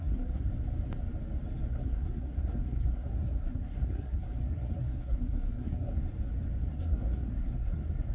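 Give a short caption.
Fingers scratching and rubbing through a Jindo dog's coat, a faint, irregular scratchy rustle over a steady low room hum.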